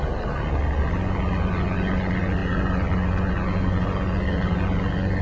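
Electric trolling motor on a bass boat running with a steady low hum.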